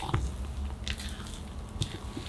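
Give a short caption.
Silicone spatula folding thick cake batter in a glass bowl: wet squishing and sticky smacks of the batter, with scattered sharp clicks.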